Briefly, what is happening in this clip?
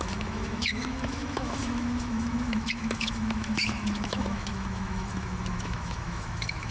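Tennis rally on an outdoor hard court: scattered sharp racket-on-ball hits and ball bounces, with short high shoe squeaks.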